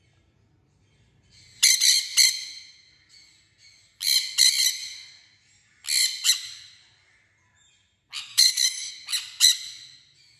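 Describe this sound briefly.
Sun conures screeching: about two dozen short, shrill calls, often in quick pairs or threes.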